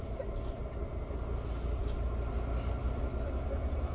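The interior of a Volvo B9TL Wright Gemini double-decker bus while it is driving: a steady low rumble from the diesel engine and drivetrain, mixed with road noise.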